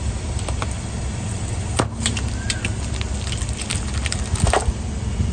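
Car tyre rolling over a plastic squeeze bottle of red sauce on concrete, crushing it until it bursts: two loud sharp snaps, about one and a half seconds in and about four and a half seconds in, with lighter crackles between, over the low steady rumble of the car.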